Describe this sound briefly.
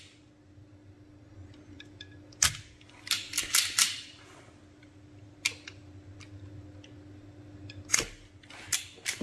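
Irregular sharp snaps of wire cutters and an automatic wire stripper cutting and stripping the switch's red and black leads, some single and some in quick clusters. A steady low hum runs underneath.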